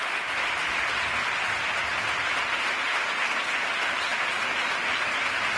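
Theatre audience applauding steadily: a dense, even sound of many hands clapping.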